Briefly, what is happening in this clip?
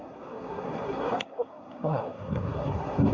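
Seawater sloshing and lapping right at the microphone of a camera held at the surface, with a few sharp clicks along the way.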